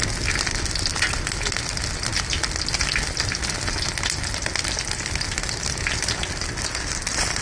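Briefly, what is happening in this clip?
Wood fire burning in a washing-machine-drum fire pit, crackling steadily with irregular sharp pops.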